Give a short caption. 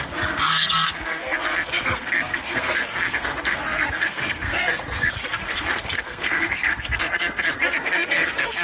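A large flock of mallard ducks quacking and chattering all at once, a dense, continuous din of overlapping calls.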